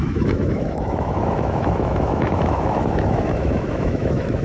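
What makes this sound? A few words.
wind noise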